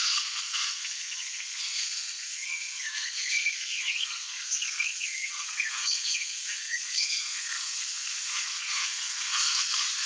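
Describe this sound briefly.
Dense, continuous chorus of many small calling animals: overlapping chirps, trills and clicks, all high-pitched with nothing low in it.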